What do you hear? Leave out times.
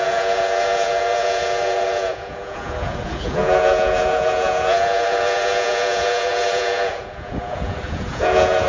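Steam whistle of Black Hills Central Railroad locomotive No. 110, heard from a coach behind it. It sounds a chord of several notes in the grade-crossing signal: long, long, short, long, the last blast held longest.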